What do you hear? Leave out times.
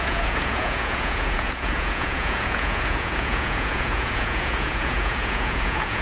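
Heavy rain falling steadily, a dense, even hiss with a low rumble underneath.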